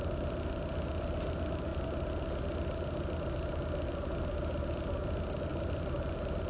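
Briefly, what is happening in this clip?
Vehicle engine idling steadily, a low even hum that holds the same level throughout.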